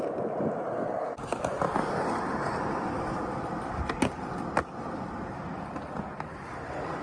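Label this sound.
skateboard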